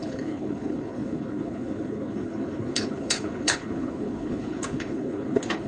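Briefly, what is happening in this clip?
A forge running with a steady roar, with scattered light clinks of steel tools on the anvil.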